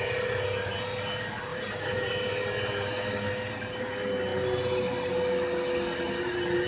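Vacuum cleaner running steadily: a motor whine over a rush of air, with a lower note that wavers slightly.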